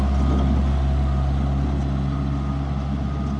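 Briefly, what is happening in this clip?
Bobcat S175 skid steer's diesel engine running and working, its pitch rising and falling as the machine drives and raises and tips its loader bucket.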